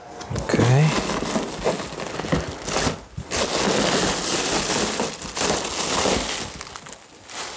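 Silver plastic packing wrap crinkling and rustling loudly as it is grabbed and pulled out of a cardboard box, with a brief pause about three seconds in.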